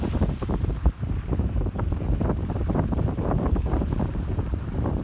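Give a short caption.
Wind buffeting a phone's microphone in a steady rumble, with floodwater sloshing and lapping underneath.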